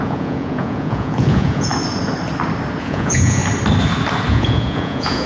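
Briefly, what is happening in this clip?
Table tennis rally: the celluloid ball clicking off bats and table at an irregular pace, with several short high squeaks of rubber-soled shoes on the wooden floor.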